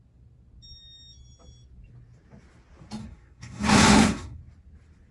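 Casablanca Four Seasons ceiling fan running in demo mode: its motor hums faintly while its built-in beeper gives two short, quiet, high beeps about a second and one and a half seconds in. About three and a half seconds in, a loud scraping rustle close to the microphone lasts about a second.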